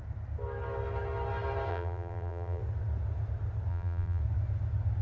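Amtrak GE P42DC diesel locomotive sounding one long blast of its multi-chime air horn, a chord of several tones lasting about two seconds, the higher notes cutting off a little before the lower ones. Under it, steady rain hiss and the low rumble of the approaching train, growing louder near the end.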